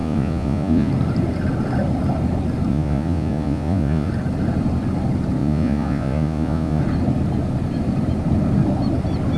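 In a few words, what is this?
bird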